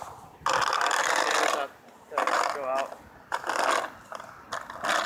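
Skateboard wheels rolling over rough pavement in several uneven stretches, mixed with wind buffeting the microphone.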